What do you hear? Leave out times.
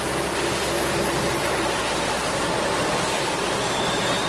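A passenger boat's engine running steadily at speed, heard from on board, with the rush and splash of river water along the hull.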